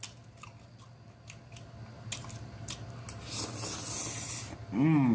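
Spaghetti slurped off a fork for about a second, after a few faint clicks, then a hummed "mm-mm" of approval near the end.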